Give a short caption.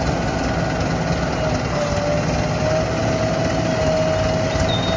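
Diesel engines running steadily at a loading site.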